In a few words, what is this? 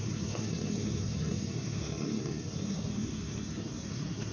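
engine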